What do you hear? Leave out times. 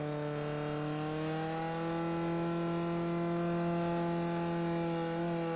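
Portable fire pump engine running hard at a high, steady pitch while pumping water through the hose lines to the nozzles.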